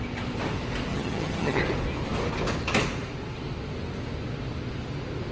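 Metro platform screen doors and train doors sliding shut, with a clatter of knocks about one and a half seconds in and a louder knock about two and a half seconds in, over a steady low hum.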